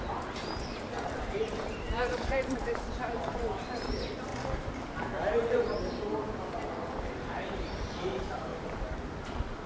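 Street ambience: people talking nearby and footsteps clicking on brick paving.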